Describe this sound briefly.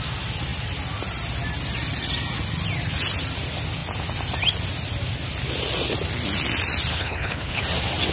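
Insects droning steadily at one high pitch in tropical swamp vegetation, over a low background rumble, with a couple of faint knocks.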